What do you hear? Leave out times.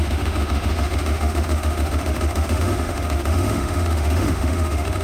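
Ducati 1198S's 1198 cc L-twin engine idling through an Akrapovic exhaust, with a steady pulsing beat.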